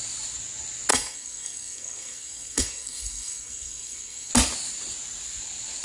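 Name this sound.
wood strikes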